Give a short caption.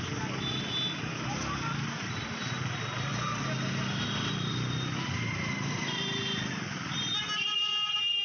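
Many voices talking at once against steady outdoor noise.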